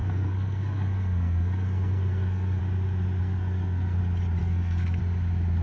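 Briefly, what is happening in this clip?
Heavy diesel engine of earthmoving machinery running steadily with a deep, even hum.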